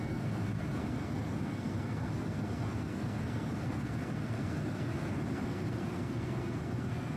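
Steady cabin noise inside a Boeing 767-200ER in flight on approach: the low rumble of the engines and airflow over the fuselage, with a faint steady high whine above it.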